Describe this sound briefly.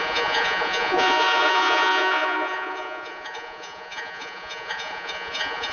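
Diesel freight locomotive's multi-note air horn sounding the grade-crossing signal: two long blasts, a short one and a final long one. Under it, a railroad crossing bell rings steadily. After the last blast, the locomotive's diesel engine grows louder as it draws up to the crossing.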